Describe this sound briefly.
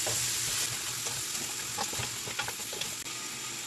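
Cow trotters frying in olive oil with spices in a stainless steel pot, sizzling steadily as a wooden spoon stirs them, with a few light knocks of the spoon against the pot.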